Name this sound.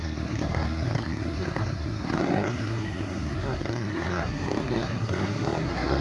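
speedway motorcycle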